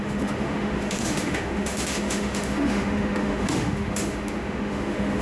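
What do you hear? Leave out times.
Cardboard box being cut open with a box cutter.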